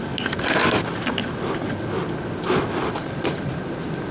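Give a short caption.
Handling noises at a drawing desk.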